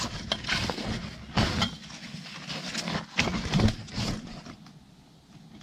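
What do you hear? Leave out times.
A zippered nylon carrying bag being opened and its aluminium stand poles handled, with metal tubes knocking and clinking against each other over fabric rustling and rubbing.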